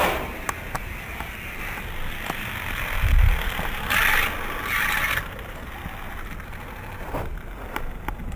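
Hot Wheels Fast-Ism die-cast car rolling along a long orange plastic track: a faint running rattle with scattered sharp clicks. A low thump comes about three seconds in.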